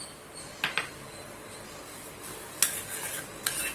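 Metal spoon knocking and scraping against a bowl as semolina is stirred into a thick paste: two light clicks about a second in, then a few scraping strokes near the end.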